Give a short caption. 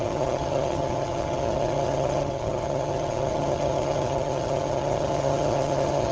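Vintage moped's small two-stroke engine running steadily at cruising speed, heard from the rider's seat, over a low wind rumble.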